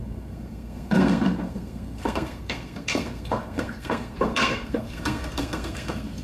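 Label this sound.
stirring utensil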